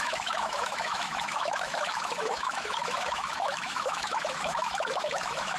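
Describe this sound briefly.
Shallow forest stream running over stones, a steady, even gurgle of flowing water.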